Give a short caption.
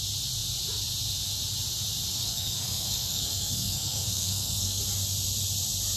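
Steady high-pitched chorus of insects in a backyard, over a low steady rumble.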